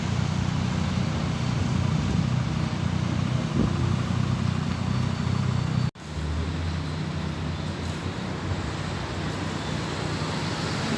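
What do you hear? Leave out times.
City bus engines running as buses pull away and turn through a junction.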